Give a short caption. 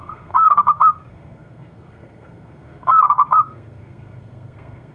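Zebra dove (perkutut) calling.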